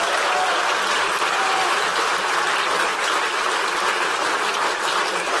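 Audience applauding steadily, a dense patter of many hands clapping that begins to fade near the end.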